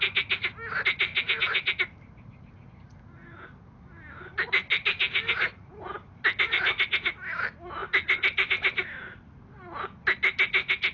Higham Marshes, Gravesend, UK - Marsh Frogs Close Up
"Laughing" marsh frogs in breeding season, Higham Marshes, Kent, UK
South East England, England, United Kingdom, 5 June 2021